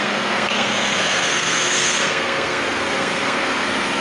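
A vape mod being drawn on: a faint steady hiss of air pulled through the atomiser, with a thin high whistle from under a second in until about two seconds in.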